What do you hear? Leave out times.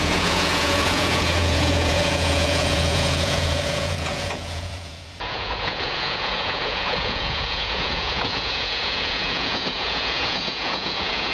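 Diesel railcar running: a deep steady engine hum under rushing rail noise.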